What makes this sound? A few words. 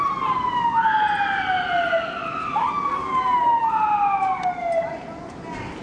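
siren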